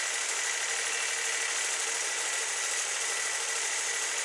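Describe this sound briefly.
Wood-Mizer LT40 sawmill's engine running steadily with the blade not cutting.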